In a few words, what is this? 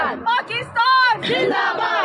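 crowd chanting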